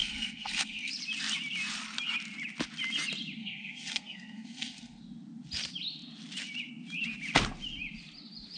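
Plastic cling wrap crinkling and rustling as a raw beef roast is unwrapped in its foam tray, then a sharp thump about three-quarters of the way through as the meat is set back down in the tray. Small birds chirp repeatedly throughout, over a steady low hum.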